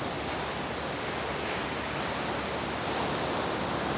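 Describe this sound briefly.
Ocean surf washing onto a sandy beach, with wind on the microphone.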